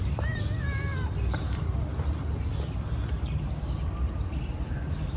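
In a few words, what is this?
cat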